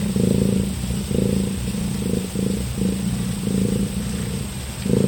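Domestic cat purring close to the microphone, the low buzz swelling and fading in pulses about twice a second with her breathing.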